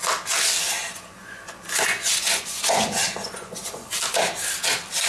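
Chef's knife cutting through a leek on a wooden cutting board: a series of separate, irregularly spaced cuts, each ending in a knock of the blade on the board.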